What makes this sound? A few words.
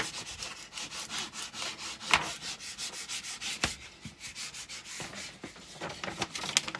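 paper rustling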